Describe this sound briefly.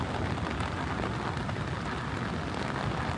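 Heavy rain falling steadily, pattering on surfaces.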